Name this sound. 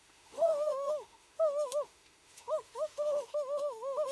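bird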